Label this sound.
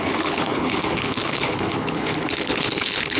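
plastic bag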